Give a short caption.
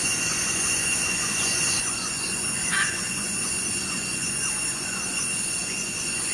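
Steady chorus of insects, several high unbroken tones sounding at once.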